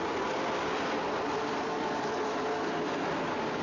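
Several dirt-track racing trucks' engines running at speed together around the oval: a steady, loud blend of engine noise with no single event standing out.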